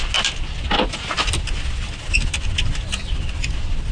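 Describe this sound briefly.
Irregular metallic clicks and clinks of hand tools, a 10mm socket being worked on the bolts of an engine's upper timing cover.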